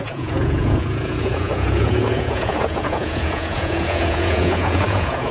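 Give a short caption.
Motorcycle engine running as the bike is ridden slowly over a rough dirt trail.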